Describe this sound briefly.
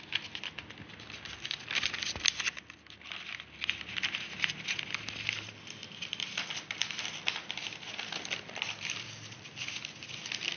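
Sheet of newspaper being crumpled and twisted by hand.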